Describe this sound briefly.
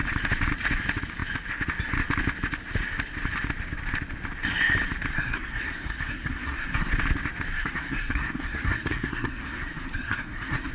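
Running footfalls on a muddy trail, picked up by a body-mounted camera that jostles with each stride, under a steady hiss.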